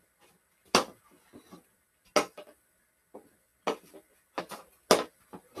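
Hockey stick blade tapping a ball back and forth while stickhandling across carpet: a string of sharp, irregular clacks, a few tenths of a second to about a second apart.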